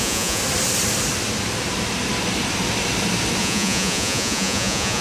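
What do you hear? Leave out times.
SEPTA Regional Rail train pulling into an underground station and running along the platform: a steady rumble of wheels on rail, echoing in the station, with several high-pitched squeals.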